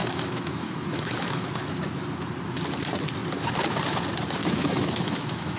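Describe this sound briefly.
A flock of domestic pigeons cooing.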